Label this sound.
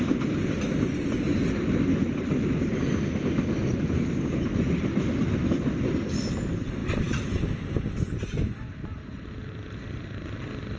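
freight train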